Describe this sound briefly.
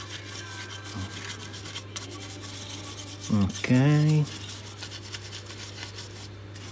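Bristle paintbrush scrubbing dust off a bare circuit board in quick back-and-forth strokes, a dry rapid scratchy rasping, over a steady low hum.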